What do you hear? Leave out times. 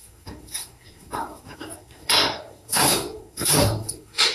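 Irregular knocks and clatter.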